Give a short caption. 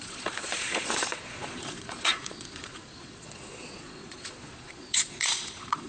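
Small clicks and knocks of handling a drink can.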